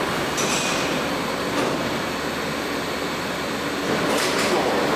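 Kawasaki R143 subway train standing at the platform with a steady running noise, its doors sliding open partway through, with a few brief sharp clicks and clunks.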